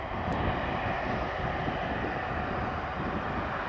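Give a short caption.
Airbus Voyager KC3 tanker's twin turbofan jet engines running on the runway.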